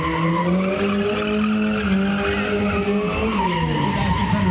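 Lada 2107 drifting: its engine is held at high revs while the tyres squeal and skid. The revs drop about three and a half seconds in and pick up again near the end.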